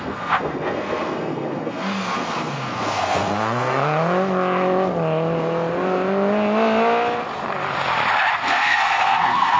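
Rally cars at speed on a special stage: a small hatchback rally car's engine revs hard, its pitch dropping and climbing again as it pulls away. Then comes a stretch of rough tyre noise, and near the end a red Toyota Celica rally car's engine climbs in pitch.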